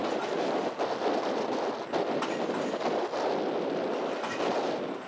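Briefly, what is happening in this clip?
Historic streetcar rolling along the rails of a steel trestle bridge: a steady rumble of steel wheels on track with scattered clicks.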